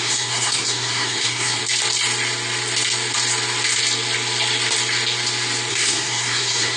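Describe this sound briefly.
Vibratory bowl feeder running with a steady low hum, its vibrating bowl rattling wooden Scrabble tiles along the spiral track in a continuous light chatter.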